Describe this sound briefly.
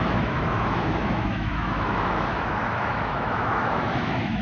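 John Deere 7830 tractor's six-cylinder diesel engine running steadily under load while ploughing, heard as a continuous drone.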